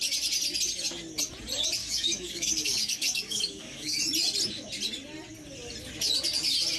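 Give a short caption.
A small caged flock of lovebirds, peach-faced lovebird mutations and Fischer's lovebirds, chattering constantly with shrill, rapid chirps. The chatter swells and fades in waves.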